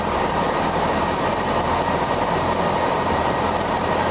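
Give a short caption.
Passenger ferry's engine running steadily while under way: a loud constant drone with a low rumble and a steady high hum over it.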